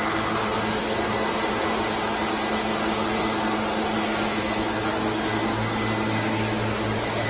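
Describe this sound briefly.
A steady, unchanging hum with a constant hiss underneath and no separate events.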